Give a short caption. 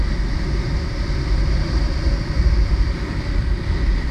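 Wind buffeting the microphone of an action camera worn by a skier going downhill, a loud, gusty rumble, under the steady hiss and scrape of skis sliding on packed groomed snow.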